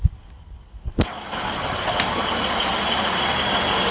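East Midlands Trains Class 153 diesel railcar's underfloor engine running and the unit rolling along the platform close by, a steady noise with a faint high whine. It starts after a sharp knock about a second in.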